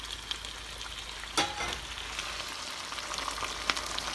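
Browned chicken pieces and sauce sizzling steadily in a hot pan, with one sharp knock about one and a half seconds in.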